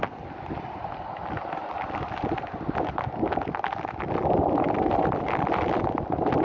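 Torrential thunderstorm rain with many sharp drop hits, and gusting wind buffeting the microphone, the gusts growing louder in the second half.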